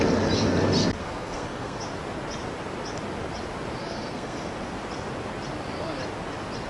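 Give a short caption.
Battery-electric model tram on 5-inch gauge track, running with a steady electric-motor whine over wheel rumble.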